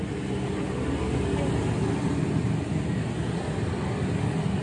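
A motor vehicle's engine running, a steady low rumble.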